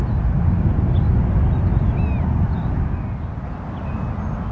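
Jet airliner's low rumble, easing off a little after about three seconds, with short bird calls scattered over it.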